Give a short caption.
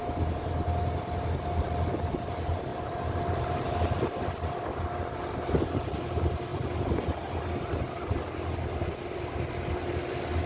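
Passenger boat's engine running steadily under way: a continuous low drone with a steady hum above it.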